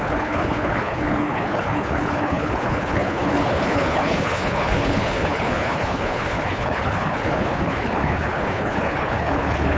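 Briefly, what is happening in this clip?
Steady loud rushing noise from riding an electric unicycle through a road tunnel: passing traffic and air rushing over the microphone, echoing off the tunnel walls.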